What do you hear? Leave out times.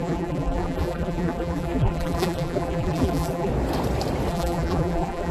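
Steady rushing noise of running river water and wind on the microphone.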